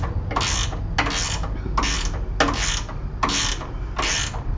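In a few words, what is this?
ratchet wrench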